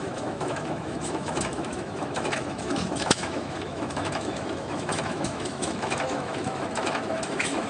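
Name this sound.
stationary engine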